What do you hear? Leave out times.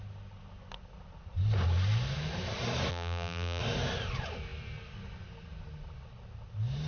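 Lincoln LS stuck on ice, its engine held at high revs with the driven wheels spinning.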